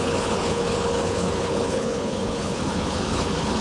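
A 70-kilo drum coffee roaster running mid-roast: a steady, loud machine noise with an even hum.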